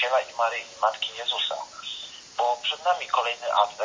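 Speech over a telephone line, thin and narrow-sounding, with a short pause about halfway through.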